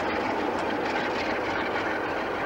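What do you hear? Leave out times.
A pair of British Rail Class 47 diesel locomotives coupled together passing close and running away: a steady noise of engines and wheels on the rails that slowly fades as they move off.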